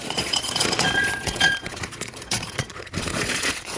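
Dark chocolate buttons pouring from a plastic bag into a glass bowl: a busy patter of clinks against the glass, some with a short ring, and the bag crinkling.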